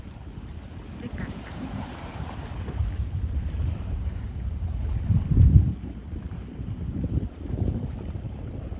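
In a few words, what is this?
wind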